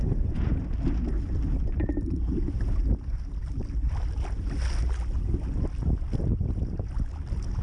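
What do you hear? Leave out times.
Wind buffeting the microphone on a Topper Topaz sailing dinghy under way, a steady low rumble, with water rushing and splashing against the hull.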